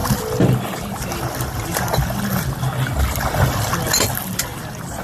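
Escort boat moving through open water with a steady low rumble and water noise, while a swimmer's front-crawl strokes splash now and then, most plainly about half a second in and again about four seconds in.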